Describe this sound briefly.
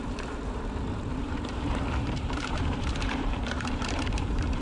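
Mountain bike riding down a dirt trail, with the bike rattling and knocking over the ground and wind rumble on the microphone growing louder as speed builds.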